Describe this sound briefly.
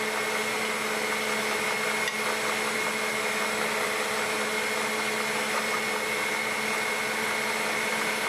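Bosch 450 W stand mixer running steadily, its beaters turning in cake batter: a constant motor hum with a steady whine.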